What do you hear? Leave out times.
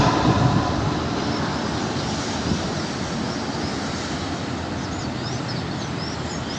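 Boeing 737-800 airliner's twin CFM56-7B turbofan engines passing low overhead on final approach: a jet roar that grows steadily louder.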